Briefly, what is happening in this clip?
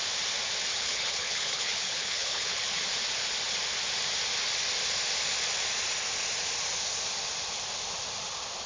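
Water gushing through an opened paddle in a wooden canal lock gate into the lock chamber: a loud, steady rush.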